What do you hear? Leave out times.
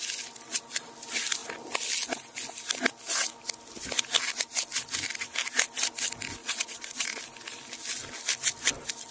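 Plastic shrink wrap and clear blister packaging crinkling and crackling as they are handled and cut open, with irregular scrapes and clicks.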